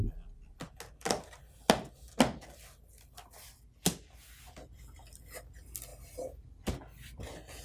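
A cardboard printer box being opened by hand: flaps pulled up and folded back, with scattered cardboard rustles and scrapes and a few sharp knocks.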